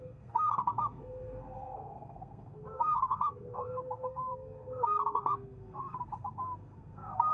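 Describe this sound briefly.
Zebra dove cooing.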